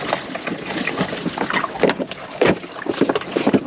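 Irregular knocks and clicks of a sailboat's deck hardware and rigging being handled, over a steady hiss of wind and water.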